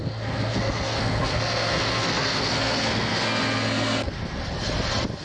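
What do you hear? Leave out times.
A John Deere 644G wheel loader's diesel engine running steadily as it pushes snow with a box plow.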